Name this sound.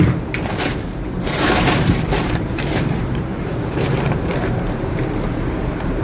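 handling noise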